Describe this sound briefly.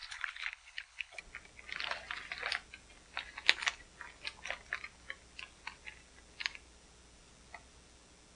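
Plastic packing wrap crinkling and crackling in irregular handfuls as it is pulled off a long parcel.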